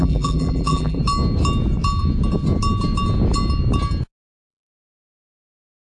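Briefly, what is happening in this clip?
Cattle bells clanking again and again with a ringing metallic tone, over a steady low rumble.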